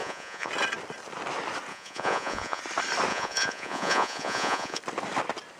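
Footsteps crunching in snow, coming irregularly about every half second to a second, with a short metallic clink about three and a half seconds in.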